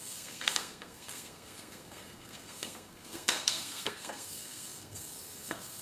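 Sheet of Kami origami paper rustling and crackling as hands fold and crease it. Sharper crinkles come about half a second in and again around three and a half seconds in, the loudest there.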